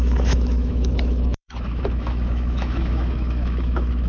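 Steady low drone of a sportfishing boat's engine, with scattered sharp clicks and knocks over the first second and a half. The sound cuts out completely for a moment about one and a half seconds in, then the drone carries on.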